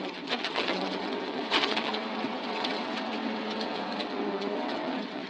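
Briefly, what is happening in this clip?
Volvo 240 rally car's engine pulling hard, heard from inside the cabin, its pitch stepping as it goes up through the gears.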